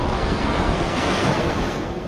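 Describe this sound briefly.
Wind buffeting the microphone over choppy water and surf, with water splashing against a fishing kayak and its paddle as it is paddled out through the waves after a bumpy launch.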